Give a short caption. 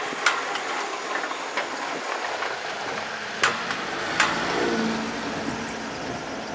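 Japanese level-crossing warning bell ringing in a steady repeating rhythm while a Kintetsu electric train passes with its wheels clattering over the rail joints.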